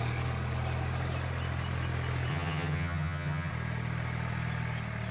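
Steady low tractor-engine hum, a laid-in engine sound running at an even pace without revving.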